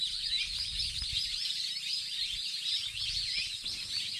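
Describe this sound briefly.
A chorus of many wild birds chirping and twittering without pause.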